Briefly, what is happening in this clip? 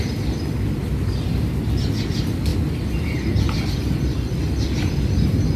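Steady low rush of rain on a wet street, with a bird calling over it.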